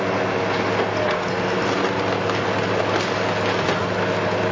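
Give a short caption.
Hitachi KMC 520 BTV long-reach demolition excavator's diesel engine running steadily, with scattered sharp cracks and crunching of concrete and masonry as its demolition attachment breaks into the building.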